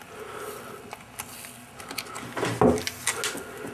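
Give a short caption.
Fingers and fingernails working at the edge of a protective skin film on the plastic back of an iPhone 3G/3GS, peeling the film off.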